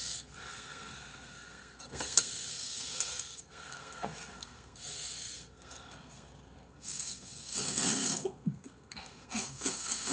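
A person slurping noodles in a run of about seven short, hissy slurps, the longest and loudest a little past the middle.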